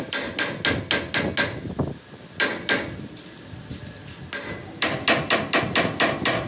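Hammer blows on a metal truck part in quick runs: about eight strikes, then a pause with a few single blows, then another run of about ten, roughly four strikes a second.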